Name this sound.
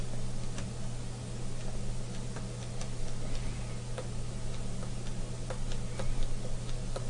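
ticking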